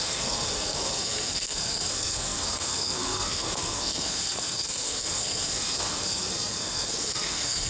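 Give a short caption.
Steady chorus of insects in summer grass, chirping in an even, repeating pulse, with a couple of faint clicks.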